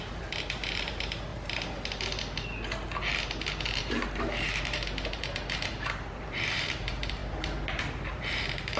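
Hot glue gun's trigger and feed mechanism clicking and rasping in a series of about eight short bursts as the trigger is squeezed repeatedly to push glue out.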